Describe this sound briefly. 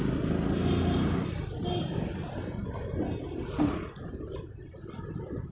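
Hero Splendor Plus motorcycle's small single-cylinder four-stroke engine running as the bike rides along at low town speed.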